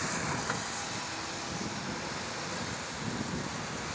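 Amtrak passenger train rolling past on the track below, a steady noise of wheels on rails, mixed with wind on the microphone.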